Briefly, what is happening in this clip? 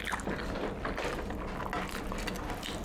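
Close-up eating of Popeyes fried chicken: the crispy breading crunching and crackling under bites and fingers, with chewing between.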